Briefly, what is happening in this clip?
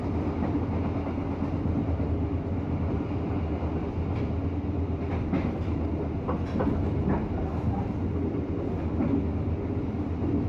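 Passenger train running steadily along the line, heard from inside the carriage: a continuous low rumble of wheels on rail, with a few sharper clacks now and then.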